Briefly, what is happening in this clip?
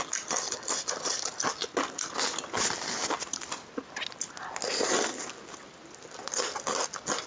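Close-miked eating of Buldak fire-chicken noodles: a steady run of wet chewing and lip-smacking clicks.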